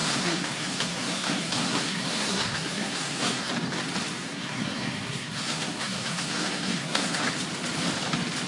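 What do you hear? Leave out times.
Greenhouse central leaf-disposal vacuum pipe sucking pruned tomato leaves out of a leaf cart: a steady rush of air over a low hum.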